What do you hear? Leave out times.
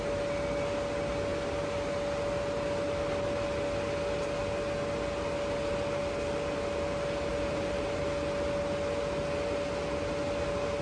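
Steady machinery drone with a constant mid-pitched hum that holds the same pitch and level throughout.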